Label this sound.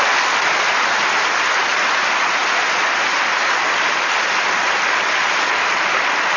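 audience applause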